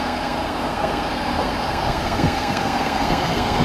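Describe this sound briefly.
Northern Class 156 Super Sprinter diesel multiple unit pulling away and passing by: its underfloor Cummins diesel engine running and its wheels rolling on the rails.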